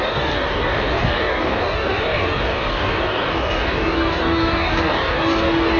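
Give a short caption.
Cessna 208B Grand Caravan's single turboprop engine and propeller running steadily.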